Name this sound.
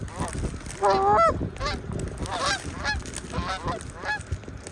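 goose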